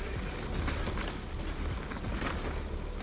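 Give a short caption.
Mountain bike ridden over rough trail: tyre noise with frequent clicks and rattles from bumps, over a heavy rumble of wind on the microphone.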